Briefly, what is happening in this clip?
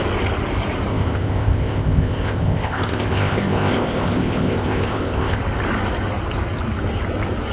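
Steady, loud wind buffeting the microphone over choppy sea water washing and splashing.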